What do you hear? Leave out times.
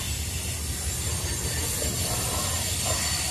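Railroad cars rolling slowly through a rail yard, their steel wheels squealing against the rails in thin high tones over a low rumble.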